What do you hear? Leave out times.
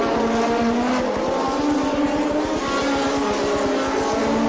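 Several 1987 Formula One cars running through a chicane one after another, their engine notes overlapping and rising and falling in pitch as they brake, shift and accelerate away.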